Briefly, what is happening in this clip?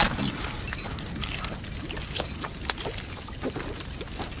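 Campfire crackling: irregular sharp snaps and pops of burning wood over a steady low hiss.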